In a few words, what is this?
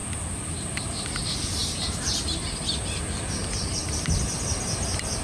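insects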